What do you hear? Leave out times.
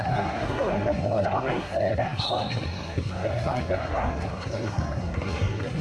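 Basketball game sounds in a large gym: a ball bouncing on a hardwood court, with the voices of players and spectators throughout.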